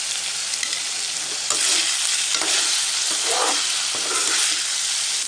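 Marinated chicken pieces sizzling in oil in a pan while being stirred with a spatula, with a few sharp clicks of the spatula against the pan.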